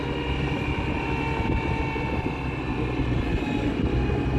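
Tractor engine running steadily as it pulls a planter in a field demonstration, with a steady high whine over the engine hum.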